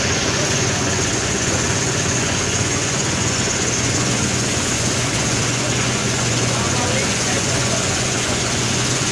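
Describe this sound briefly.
Loud, steady background noise with a low mechanical hum like an idling engine and faint, indistinct voices, starting and cutting off abruptly.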